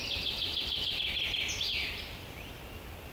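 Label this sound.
bird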